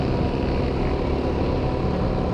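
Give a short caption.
Sport quad's engine running under way, its pitch rising and falling repeatedly as the throttle is opened and eased.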